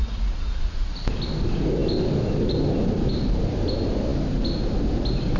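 A regular series of short, high chirps from a small animal calling in the woods, about one and a half a second, over a low rumble, with a spell of rustling in the middle.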